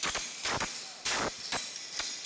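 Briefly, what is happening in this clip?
Hand hammer striking a steel punch or chisel held on a steel plate on a metal bench.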